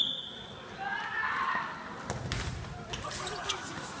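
A short, high whistle blast right at the start, then voices, and from a little past halfway a run of dull thuds and low rumbling as the inflatable bubble-soccer balls bump together on the gym floor.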